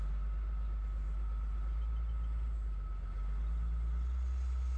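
Wheel loader's diesel engine running heavily, heard from inside the cab, with a steady high whine over the deep rumble. About three and a half seconds in the engine note grows louder and a little higher as the loader works its boom and bucket.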